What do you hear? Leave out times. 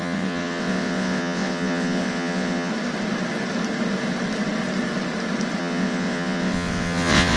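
Eggs and scallops frying in a wok, a steady hiss under a constant hum.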